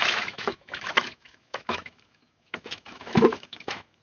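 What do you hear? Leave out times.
Muddy water and small fish poured from a cut plastic-bottle trap into an aluminium basin.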